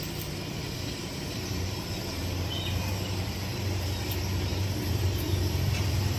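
Low, steady engine hum that slowly grows louder.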